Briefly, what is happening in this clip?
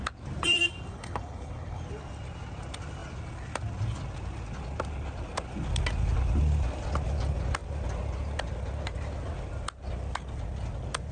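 Large knife chopping a catla fish into chunks on a wooden log block.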